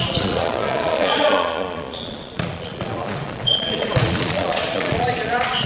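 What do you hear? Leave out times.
A basketball bouncing and thudding on a hardwood gym floor again and again, mixed with players' voices and calls echoing in a large hall, and short high squeaks.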